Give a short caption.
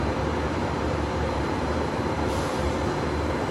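Steady low rumble with a hiss, even in level, from an unseen machine or vehicle.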